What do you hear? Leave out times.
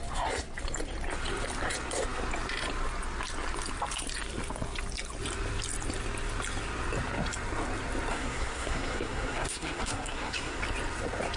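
Close-miked eating of a spicy braised pork knuckle: chewing and biting of the soft skin and meat, with hands pulling pieces off the joint, heard as many short sharp clicks throughout.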